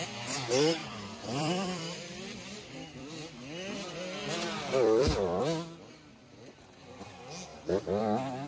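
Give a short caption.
Youth dirt bike engines revving up and down as riders pass one after another, the pitch rising and dropping with each throttle blip and gear change.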